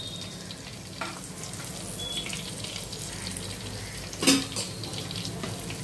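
Oil sizzling in a clay pot as garlic cloves and a green chilli fry, stirred with a steel spoon. There is one sharp knock about four seconds in.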